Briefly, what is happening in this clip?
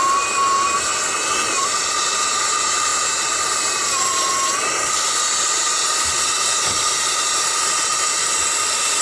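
Brazing torch flame running with a steady hiss and a whistling tone that shifts in pitch a few times, as it heats a brazed joint until the braze flows to unsweat the TXV's small tube from the big tube.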